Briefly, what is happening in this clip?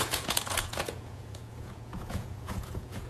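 Craft moss rustling faintly as it is tucked in by hand.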